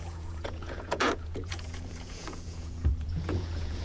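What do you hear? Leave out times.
Knocks and clatter of gear in a small fishing boat.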